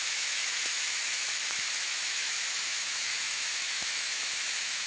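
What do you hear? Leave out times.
Steady rain falling on the oil palms and undergrowth: an even hiss with a few faint drop ticks.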